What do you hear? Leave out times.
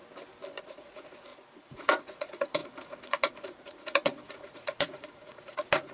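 Enriched bread dough being kneaded by hand on a worktop.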